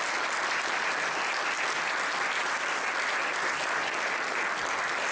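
Audience applauding, steady dense clapping throughout.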